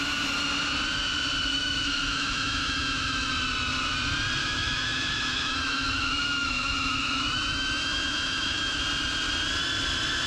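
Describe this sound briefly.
6S-powered FPV quadcopter's brushless motors and propellers whining steadily in flight, the pitch rising and falling slightly throughout, heard from a camera on board the drone.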